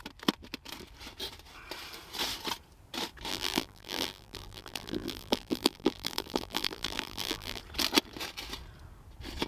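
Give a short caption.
Knife blade cutting through a crisp pizza base on a metal baking tray: a dense, irregular run of crunching crackles and sharp clicks.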